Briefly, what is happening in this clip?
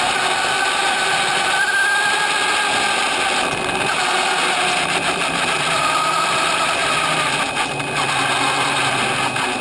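Radio-controlled car's motor and drivetrain running, heard close up from a camera mounted on the car, its whine rising and falling in pitch as the throttle changes.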